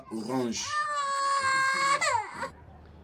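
A toddler crying: a few short whimpers, then one long high wail of about a second and a half that drops away near the end.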